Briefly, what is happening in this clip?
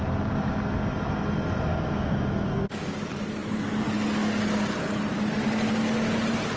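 Snowmobile engine running steadily under way, with a strong steady drone.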